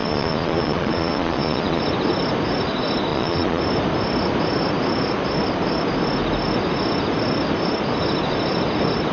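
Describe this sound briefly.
Steady rushing of a mountain river over its rapids, with a high-pitched chirp repeating at an even rhythm over it.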